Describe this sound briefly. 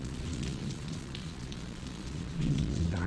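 Steady rain falling, with scattered ticks of single drops.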